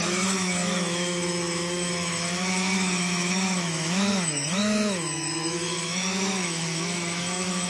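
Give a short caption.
HobbyKing C3 tricopter's electric motors and propellers whining steadily.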